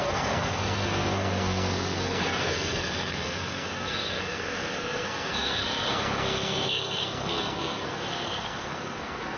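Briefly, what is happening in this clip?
Road traffic passing.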